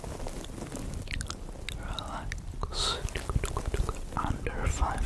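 Close-up ASMR mouth sounds right at the microphone: quick wet clicks and smacks with short breathy, whisper-like sounds between them, getting busier and louder in the second half.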